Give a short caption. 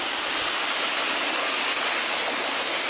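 Creek water rushing under a wooden footbridge.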